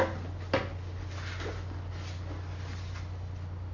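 Hands unpacking a drone accessory box: two sharp knocks about half a second apart, then faint rustling of packaging, over a steady low hum.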